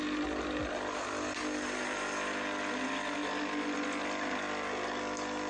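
Krups-made Nescafé Dolce Gusto capsule coffee machine running its water pump with a steady hum and pushing water out of the spout into a glass. This is a flush cycle during the machine's first setup.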